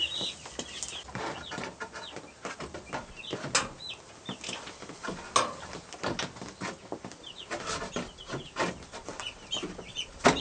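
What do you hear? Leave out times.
Chickens calling.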